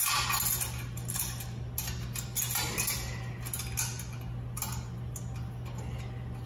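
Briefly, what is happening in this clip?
Irregular metal clinks and clanks as a heavy turbocharger is handled and set onto tacked stainless steel exhaust headers.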